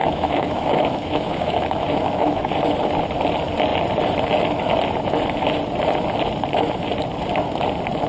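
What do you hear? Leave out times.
Bicycle tyres rolling over a gravel track: a steady rough crunching with many small irregular crackles and rattles.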